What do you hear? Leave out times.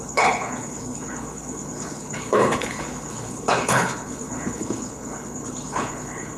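A steady, high-pitched trill in the background, with a few sharp knocks and rustles of a paper sheet and pencil being handled on a desk.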